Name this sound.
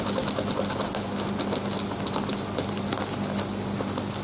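pen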